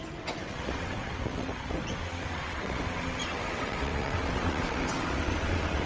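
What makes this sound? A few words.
truck engine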